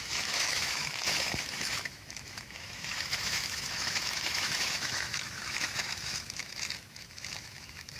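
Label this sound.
pangolin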